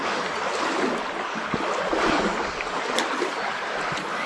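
Shallow trout stream flowing over riffles: a steady rush of water, with a few faint clicks.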